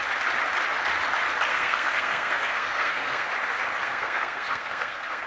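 Audience applauding steadily, easing off slightly toward the end.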